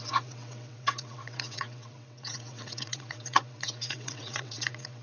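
Small plastic parts of a Transformers figure and its accessories clicking and rattling in the hands as pieces are turned and tried against the figure: irregular clusters of short, sharp clicks. A steady low hum runs underneath.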